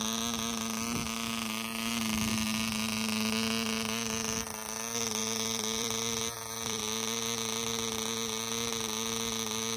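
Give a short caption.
VA reproduction Kalper Mk. II 0.32 cc piston-port model diesel engine running steadily with a high, even note while driving a 6x3 propeller.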